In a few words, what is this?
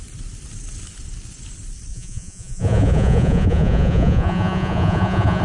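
quad bike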